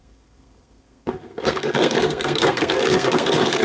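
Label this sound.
camera shutter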